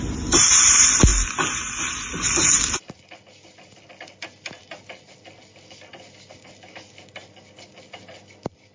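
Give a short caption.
Tempering spices (curry leaves, methi seeds, cumin and mustard seeds) frying in hot ghee and oil in a small steel pan.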